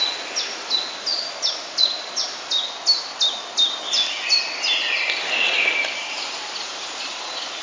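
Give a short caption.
Songbirds singing in woodland.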